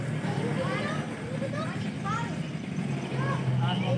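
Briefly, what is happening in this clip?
A motorcycle engine running nearby in a narrow street, with voices in the background.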